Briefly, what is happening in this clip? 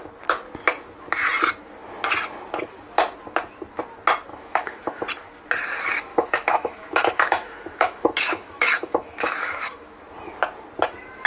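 Metal utensil clinking and scraping against a mixing bowl while a thick mashed-potato, cheese and sour-cream filling is stirred.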